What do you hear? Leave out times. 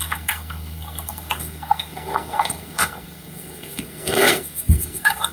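Light metallic clicking and scraping of lock-picking tools working inside an EVVA MCS magnetic cylinder lock, picked up close by a contact microphone. The clicks come in irregular clusters.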